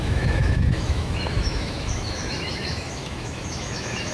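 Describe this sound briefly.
Small birds singing in the valley woods: short repeated chirps.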